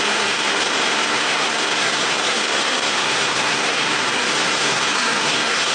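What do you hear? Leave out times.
Small single-cylinder engine of a Cub Cadet CC 800 33-inch walk-behind self-propelled mower running steadily, with no change in speed.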